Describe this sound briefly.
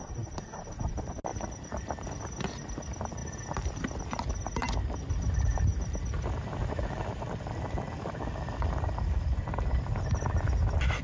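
Scattered light knocks and clicks at an irregular pace.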